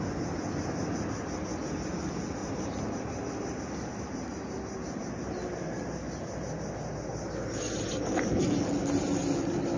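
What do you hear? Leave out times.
Steady outdoor background with a high, insect-like buzz.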